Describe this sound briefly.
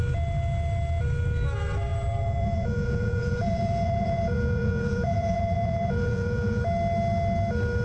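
Railway level-crossing alarm sounding a repeating two-tone high-low warning, over the steady low rumble of a diesel-hauled train of fuel tank wagons rolling through the crossing.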